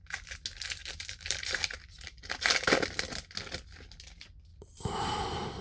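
A baseball card pack's wrapper being torn open and crinkled: a dense run of crackles for about five seconds, then a smoother, steadier rustle near the end.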